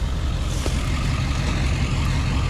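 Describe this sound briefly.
Truck engine idling: a steady low rumble with an even pulse.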